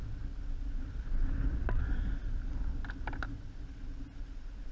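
Wind rumbling on the microphone, with one sharp knock about two seconds in and three quick clicks about a second later as a fishing rod and conventional reel are handled.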